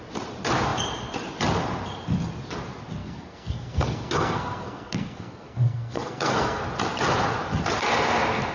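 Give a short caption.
A squash rally.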